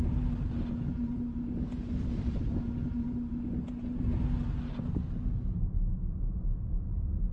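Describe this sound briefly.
BMW iX xDrive50 electric SUV driving, with a steady rumble of tyres on the road.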